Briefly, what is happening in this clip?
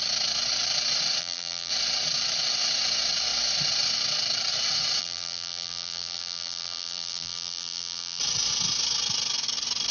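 Rattlesnake rattling its tail.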